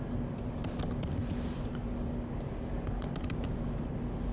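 Computer keyboard being typed on: two short runs of keystrokes as a word is entered.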